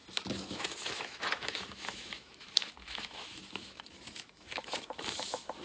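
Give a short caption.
A sheet of coloured A4 paper rustling and crackling as it is folded by hand and the creases are pressed flat against a tabletop, in short, uneven bursts.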